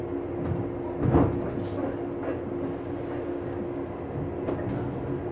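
Interior of a JR East 107 series electric train car standing at a station: a steady low electrical hum from the car's equipment. A single knock comes about a second in.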